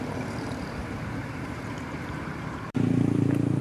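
Road traffic going round a roundabout: a steady hum of passing cars. About three seconds in the sound cuts abruptly to a louder, steady low engine drone.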